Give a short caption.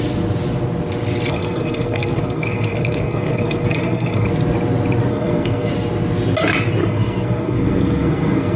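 A spoon and hands working in a stainless steel bowl of chicken marinade, scraping and knocking against the metal.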